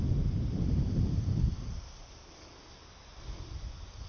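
Garden hose spray nozzle hissing steadily as it waters a planting bed. Wind rumbles on the microphone for about the first two seconds and then eases off.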